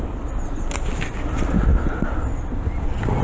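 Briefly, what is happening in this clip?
Bonsai scissors snipping shoots off a lime tree: a few sharp snips.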